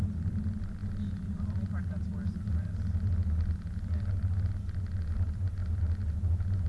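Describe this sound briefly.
Steady low rumble of a car's engine and tyres on a snow-covered road, heard from inside the cabin.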